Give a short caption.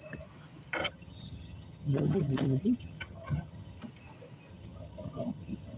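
Night insects chirring steadily at a high pitch, with a few short knocks.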